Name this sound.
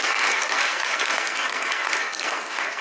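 applause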